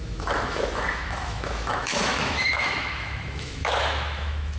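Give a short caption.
Table tennis rally: the celluloid ball clicking sharply off the table and the players' paddles, stroke after stroke, in a large hall.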